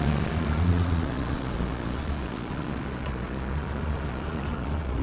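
Chaparral SSi 26's MerCruiser 350 MPI V8 sterndrive running at speed as the boat passes, its engine hum fading within the first couple of seconds as it pulls away. Steady rush of wind and water follows.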